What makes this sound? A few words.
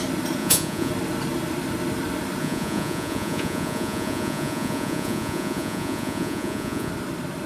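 kitchenware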